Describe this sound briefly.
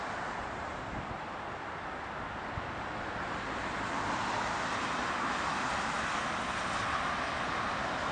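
Steady rush of road traffic passing close by.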